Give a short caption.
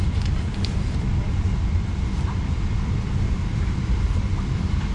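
Steady low rumble of an airliner cabin in flight, with a few short clicks and rustles of small items being handled.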